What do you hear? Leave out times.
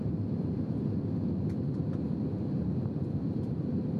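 Airbus A320 cabin noise on approach: the steady roar of the jet engines and rushing air heard from a window seat. A faint, thin high whine runs under it.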